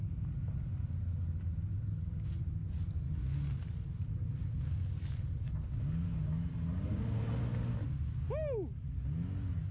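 Off-road vehicle engines running steadily at a slow crawl as a Jeep Wrangler works its way down over rocks, a low rumble throughout. A short squeak rises and falls in pitch about eight and a half seconds in.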